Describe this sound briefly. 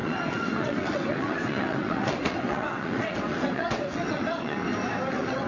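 Electric noodle-rolling machine running with a steady rumble and hum, with several people talking over it.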